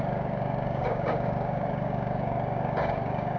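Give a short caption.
An engine running steadily.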